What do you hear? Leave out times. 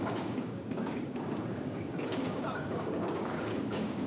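Candlepin bowling alley noise: a steady rumble of balls rolling on the wooden lanes, scattered sharp knocks and clatters of pins and pinsetter machinery, and indistinct voices.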